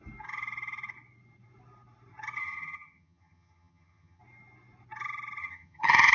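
Gray treefrog calling at close range: three short trills, then a much louder trill lasting about a second and a half near the end.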